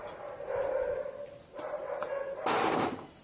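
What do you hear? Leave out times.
Knocks and clatters of storm debris, broken corrugated roofing sheets and bricks, being handled and dropped. There are several sharp impacts.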